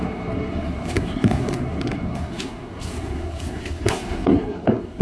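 A plastic spoon stirring cereal and milk in a glass mug, knocking against the glass several times; the loudest knocks come near the end, over a low steady hum.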